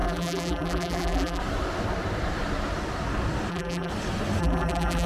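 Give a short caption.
Heavy trucks going past on a wet road.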